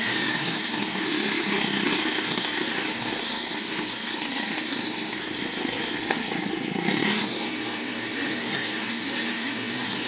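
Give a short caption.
Honda GX31 single-cylinder four-stroke petrol engine of a 1/6 scale radio-controlled tank running.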